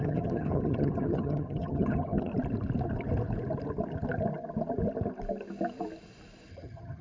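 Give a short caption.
Scuba diver breathing through a regulator underwater: long stretches of loud bubbling as exhaled air escapes, broken several times by short, quieter pauses with a faint hiss as the diver breathes in.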